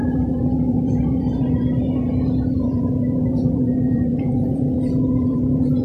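A steady low hum with a low rumble beneath it, and faint short squeaks of a marker writing on a whiteboard.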